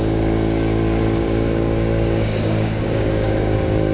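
KTM RC 200's single-cylinder engine running at a steady cruising speed, holding one even pitch, with wind noise on the helmet-mounted microphone.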